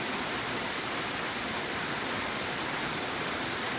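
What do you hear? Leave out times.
Steady rushing of flowing water, like water pouring through a weir, with faint high chirps of small birds a few times.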